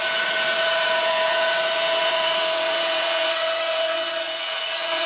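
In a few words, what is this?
CNC router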